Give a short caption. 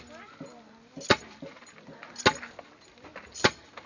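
Wood being chopped with a hand blade on a wooden block.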